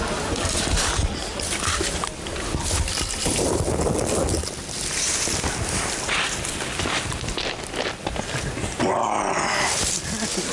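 A man's wordless vocal sounds, a few short exclamations, over footsteps and rustling through dry undergrowth.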